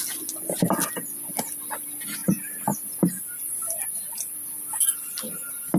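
Kitchen knife knocking against a wooden chopping board while raw pork is sliced: a handful of short, light knocks at irregular intervals.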